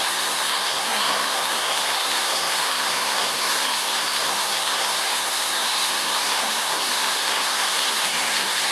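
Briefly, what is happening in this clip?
Waterfall: water falling and cascading over rocks in a steady rush.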